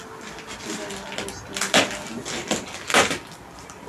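Three short, sharp clicks or knocks: one at the start, one about two seconds in and one about three seconds in, with near quiet between them.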